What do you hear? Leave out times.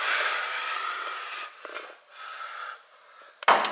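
Rubbing, rustling handling noise.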